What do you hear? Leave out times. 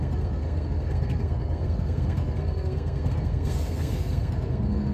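Diesel-electric freight locomotive engine idling with a steady low rumble.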